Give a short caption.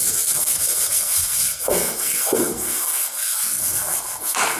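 Chalk being wiped off a chalkboard in quick repeated back-and-forth strokes, a steady scratchy rubbing with a few sharper knocks against the board along the way.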